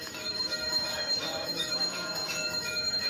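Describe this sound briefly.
Temple bells ringing continuously for the aarti: a dense, loud metallic clangour with several sustained ringing tones that stay level throughout.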